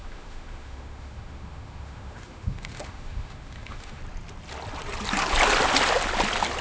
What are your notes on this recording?
Sound of the waves, Very hot weather, Zoom H6 XY